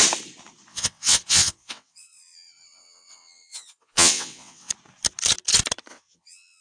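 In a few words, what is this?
rifle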